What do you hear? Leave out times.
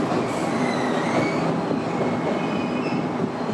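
Iyo Railway 700 series electric train running along the track, heard from inside behind the driver's cab: a steady motor hum and wheel rumble.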